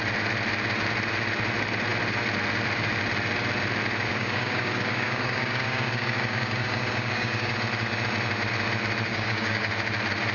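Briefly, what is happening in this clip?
The six brushless motors and propellers of a Y6 multicopter running in flight, a loud, steady whine heard right beside the props, its pitch shifting slightly with throttle.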